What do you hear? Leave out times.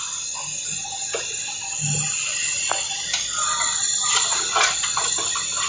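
Gas brazing torch flame hissing steadily while copper refrigerant pipe joints at a refrigerator compressor are brazed, with scattered sharp clicks over it.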